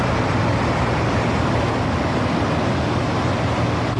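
A row of moored navy water-pushing boats running their engines steadily. It is a continuous low drone mixed with the rush of propeller-churned water, driving the flooded river's flow downstream.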